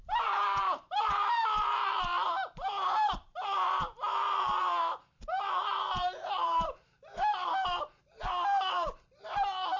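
A person screaming in terror: about nine short screams in a row, the pitch bending up and down in each, with brief gaps between them.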